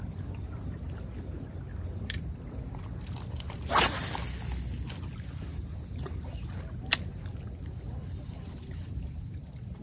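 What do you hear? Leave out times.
Insects chirring in one steady high tone over a constant low rumble.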